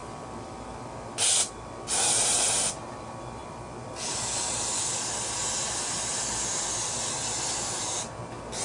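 Aerosol carburetor cleaner hissing from the can in bursts onto a small-engine carburetor, dissolving varnish around a jammed float pin: a short blast about one and a half seconds in, another just under a second long, then a longer, quieter spray of about four seconds, and a fourth starting near the end.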